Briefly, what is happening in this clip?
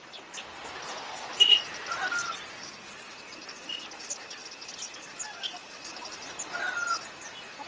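Roosters sparring.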